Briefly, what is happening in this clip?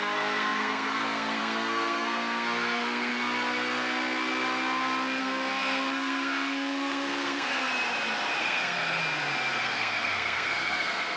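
Honda Civic's swapped B18C-R 1.8-litre DOHC VTEC four-cylinder making a full-throttle dyno pull, exhausting through a Spoon N1 axle-back and a test pipe.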